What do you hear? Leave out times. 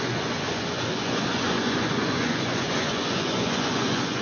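Freight train of loaded flat wagons rolling past at speed: a loud, steady rush of steel wheels on the rails.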